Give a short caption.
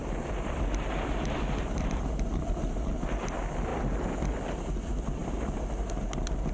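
Wind buffeting the microphone: a steady low rumble and rushing noise with scattered small clicks and rattles.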